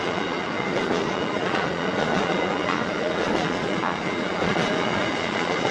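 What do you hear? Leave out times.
Container wagons of a long intermodal freight train rolling past: a steady rumble and rattle of steel wheels on rail.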